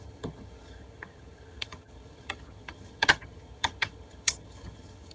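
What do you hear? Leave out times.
Hand tool clicking and knocking on a chainsaw's plastic housing as a screw is worked loose with a T-handle wrench.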